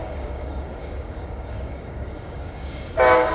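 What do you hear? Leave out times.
Amtrak locomotive horn sounding five chord blasts in a long, short, long, short, long pattern over the low rumble of the train. After the last blast the train's running noise, with wheels clattering on the rails, grows steadily louder.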